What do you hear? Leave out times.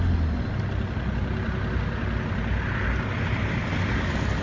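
Hitachi mini excavator's diesel engine running steadily.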